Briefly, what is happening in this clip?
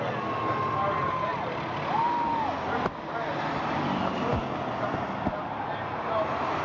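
A pack of Bomber-class stock cars racing on the oval, their engines running together in a steady mixed drone, with voices in the grandstand over it.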